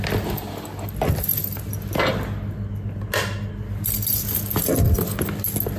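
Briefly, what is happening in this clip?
A ring of keys with a charm jangling and clinking as it is handled and carried, with scattered clicks and a few sharper knocks.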